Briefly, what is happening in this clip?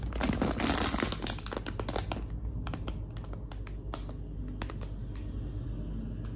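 Plastic gummy-sweet bags crinkling as they are picked up and handled.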